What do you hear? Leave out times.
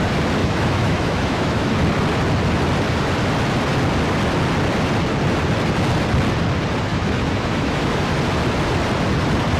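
Loud, steady static hiss, an even rushing noise that does not change.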